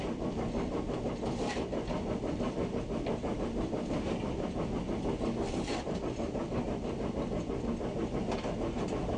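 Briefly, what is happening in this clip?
Footplate noise of BR Standard Class 9F steam locomotive 92203 'Black Prince' running under way: a loud, steady rumble and clatter in the cab.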